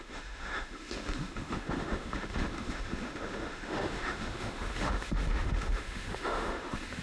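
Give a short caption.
Mountain bike descending a rooty dirt singletrack: tyres rolling over roots and rocks, with frequent clicks and knocks from the bike rattling over the bumps.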